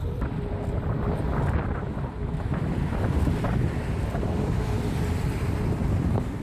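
Wind buffeting a moving microphone: a loud, steady low rumble.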